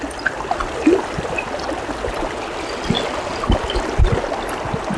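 A muddy stream rushing over rocks with a steady hiss, and a few dull low thumps about two-thirds of the way through.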